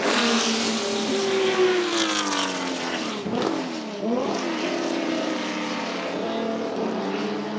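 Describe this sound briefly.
Historic racing cars at full throttle on a long straight, several engines one after another, their pitch climbing through the gears and dropping as each car goes past.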